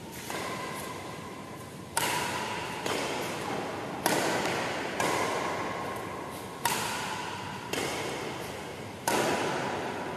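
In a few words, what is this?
badminton racket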